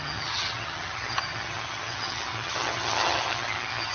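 Honeybee colony buzzing steadily in an opened top bar hive while a top bar is pried loose with a hive tool, with a faint click about one and a half seconds in.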